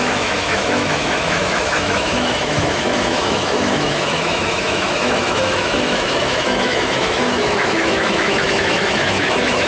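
Pet grooming dryer blowing air through its hose onto a beagle's wet coat: a steady rush of air that gets a little louder and more fluttery near the end.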